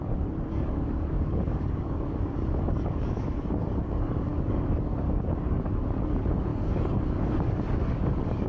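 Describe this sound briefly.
Steady vehicle and road noise with wind buffeting the microphone, with a faint engine hum underneath.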